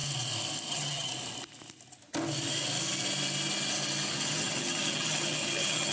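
Electric mixer grinder whirring as it grinds coffee, sugar and hot water in its small jar. It runs steadily, cuts out briefly about one and a half seconds in, then starts again and runs on.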